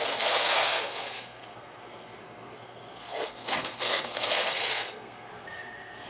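Blue painter's tape being pulled off its roll: one long rip a moment in, then a few shorter rips in quick succession around the middle.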